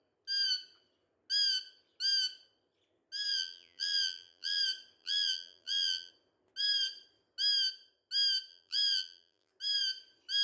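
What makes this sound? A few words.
parakeet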